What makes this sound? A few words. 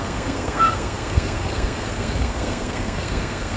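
cooking noise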